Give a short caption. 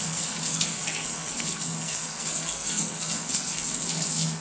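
Batter-coated cauliflower florets deep-frying in hot oil in a kadai.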